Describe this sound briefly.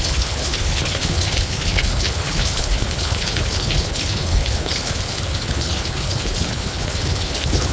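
Steady spring rain falling, a dense patter of fine drops over a low rumble.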